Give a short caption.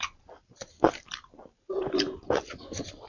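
Close-miked eating: irregular chewing and crunching of fried pork, rice and greens.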